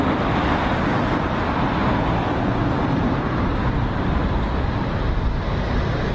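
Road traffic: a box van drives past with tyre and engine noise that fades away, and more vehicles grow louder near the end as lorries approach.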